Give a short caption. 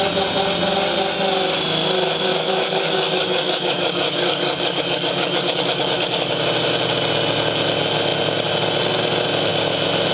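Electric motors and propellers of a Quadrixette 30 FPV quadcopter in flight, heard from its onboard camera: a steady loud hum made of several tones whose pitch drifts slowly up and down.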